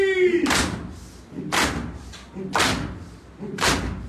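Two-handed matam: a group of mourners strike their chests with both hands in unison, giving a sharp slap about once a second, four times. Before the first slap, a reciter's held sung note of the noha falls and ends.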